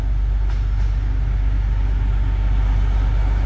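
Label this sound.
diesel locomotive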